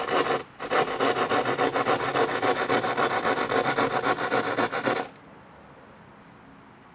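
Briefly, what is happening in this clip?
Serrated drywall jab saw sawing through a sheet of drywall in quick back-and-forth rasping strokes, in several runs broken by short pauses.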